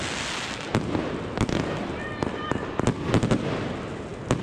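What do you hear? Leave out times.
Consumer New Year's fireworks going off: a dense, unbroken run of sharp bangs and crackles, with ground-launched rockets bursting overhead.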